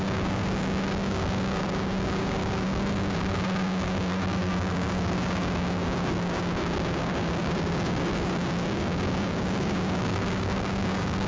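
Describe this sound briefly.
Motors and propellers of a small camera drone, heard from the drone's own camera: a loud, steady hum holding one pitch over a rush of noise.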